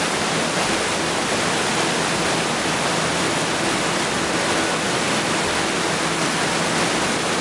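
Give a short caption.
Steady, loud rush of a rocky forest stream cascading over boulders in a small waterfall.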